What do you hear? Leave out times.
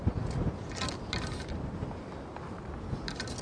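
Fishing tackle being handled on a pole-fishing platform.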